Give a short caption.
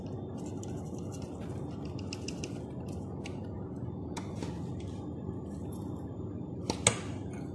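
Scattered light clinks and taps of metal kitchenware against dishes over a steady low hum.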